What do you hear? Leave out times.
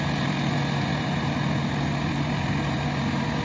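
Hidromek tracked excavator's diesel engine running steadily at a constant pitch as the machine crawls through shallow river water.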